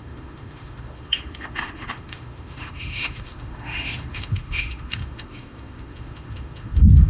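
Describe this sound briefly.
Waltham Vanguard pocket watch running with a faint, fast ticking. Small clicks and rustles come from gloved fingers handling the gold case and tools.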